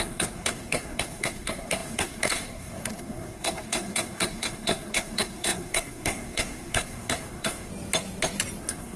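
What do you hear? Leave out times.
Hammer tapping a punch or screwdriver held against a motorcycle's centrifugal clutch assembly.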